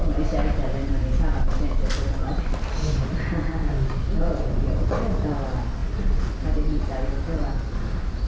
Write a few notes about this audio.
gardens sonority, wooden floor, steps, murmur